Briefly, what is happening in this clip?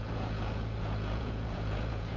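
A John Deere 820 tractor running steadily under load while a New Idea 551 small square baler works behind it, its mechanism clattering as bales are pushed up the bale chute onto the wagon. The tractor engine's low hum holds an even pitch throughout.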